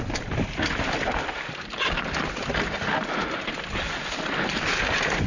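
Mountain bike riding fast over rough, rocky trail: tyres crunching and knocking on stones, with rapid rattles and clatter from the bike, and wind rumbling on the microphone.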